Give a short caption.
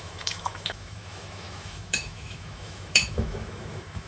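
A metal table knife clinking lightly against a ceramic bowl and plate.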